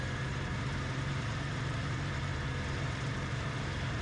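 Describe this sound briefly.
Vintage Scorpion snowmobile's two-stroke engine running steadily under way, heard close up from on the sled.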